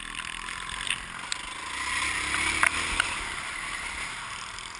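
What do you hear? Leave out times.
Motocross bike engine rising and falling in pitch as the rider opens and closes the throttle round the track, muffled by wind rushing over the helmet camera's microphone, with occasional sharp knocks from bumps.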